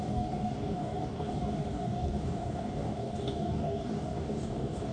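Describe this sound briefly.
Kawasaki C151 metro train running between stations, a continuous heavy rumble of wheels on rail with a steady whine held at one pitch over it.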